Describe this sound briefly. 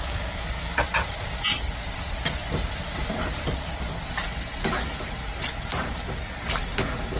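Water simmering in a pan, with scattered clinks of a metal mesh skimmer against the pan as cucumber slices are blanched.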